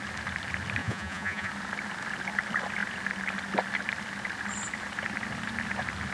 Old Kilpatrick, Glasgow - The Forth & Clyde Canal 001
3 channel mix with a stereo pair of DPA-4060s and an Aquarian Audio H2A hydrophone. Recorded on a Sound Devices MixPre-3